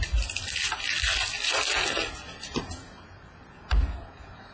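Baseball trading cards being handled over a tabletop: about two seconds of rustling and sliding, then a light click and, about a second before the end, a single thump on the table.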